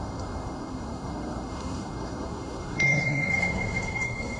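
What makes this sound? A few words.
ding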